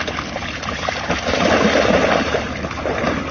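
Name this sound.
water splashing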